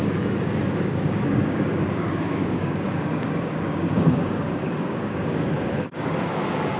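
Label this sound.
vehicle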